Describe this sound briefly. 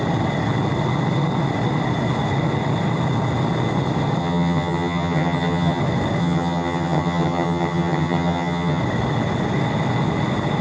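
High-velocity diesel burner firing into a small foundry: a loud, steady roar with a constant high whistle running through it.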